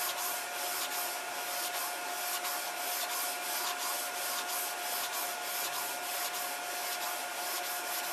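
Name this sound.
sandpaper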